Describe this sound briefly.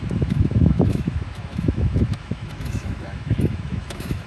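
Gusty low rumble of wind on the microphone.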